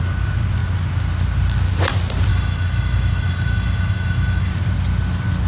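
An 8-iron striking a golf ball on a fairway approach shot: one sharp, short crack about one and a half seconds in, over a steady low rumble.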